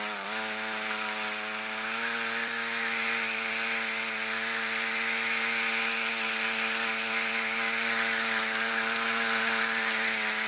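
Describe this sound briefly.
Small engine running steadily at high speed with a buzzing note.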